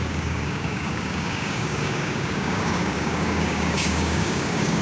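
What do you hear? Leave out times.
Diesel engine of a cab-over semi-truck pulling a flatbed trailer, passing close with a steady low drone over road traffic, growing a little louder as it comes alongside.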